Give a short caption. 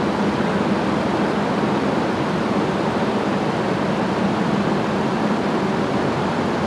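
Steady noise of heavy tractor-trailer trucks driving slowly past, their engines and tyres running evenly, with a faint low hum under it.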